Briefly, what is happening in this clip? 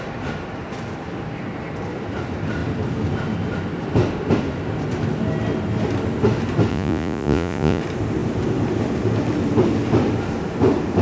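JR Central 313 series 8000-subseries six-car electric train running into a platform and braking to a stop.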